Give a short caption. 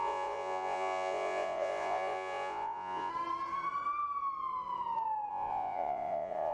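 Fire engine wail siren rising and falling slowly.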